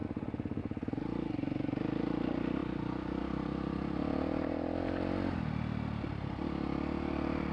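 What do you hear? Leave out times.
Suzuki DR-Z250 single-cylinder four-stroke dirt bike engine, heard from the rider's helmet, revving up and easing off again and again with the throttle as it is ridden along a trail. Rattles and knocks come from the bike over rough ground.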